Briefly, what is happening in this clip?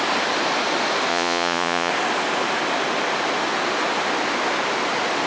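Steady hiss of heavy rain falling and floodwater running across a flooded street.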